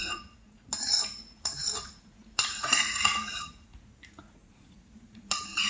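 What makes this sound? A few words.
spoon and bowl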